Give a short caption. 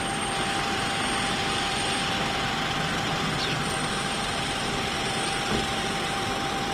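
Steady rushing noise of running aircraft machinery at an airport apron, with a constant mid-pitched whine over it and a couple of faint clicks.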